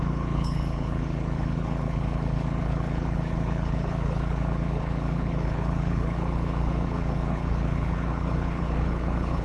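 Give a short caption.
Portable engine-driven generator running steadily, powering the float's lanterns and lights; its engine noise is loud and unchanging.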